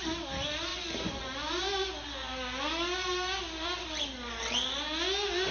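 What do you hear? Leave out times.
Sportwerks Chaos 1/16-scale nitro RC buggy engine revving up and down over and over as it is driven around a track.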